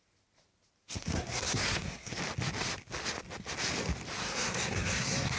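About a second of near silence, then loud rustling, rubbing and knocks right at the microphone, the sound of the recording device being handled or brushed against at close range.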